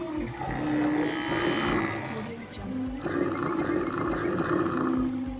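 Wild animal calls, several long held calls one after another.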